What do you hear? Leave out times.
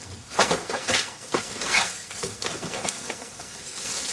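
African elephant pushing through trees, branches cracking and snapping in a run of sharp clicks.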